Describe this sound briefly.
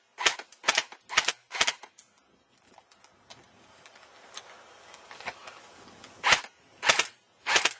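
Airsoft gun firing.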